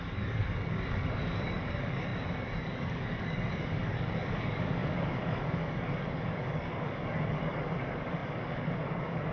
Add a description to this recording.
different angle, almost binaural, trains passing, (Sony PCM D50, Primo EM172)